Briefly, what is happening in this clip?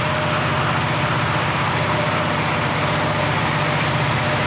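Two Norfolk Southern EMD diesel locomotives running as they approach and pass at trackside, their engines giving a steady drone.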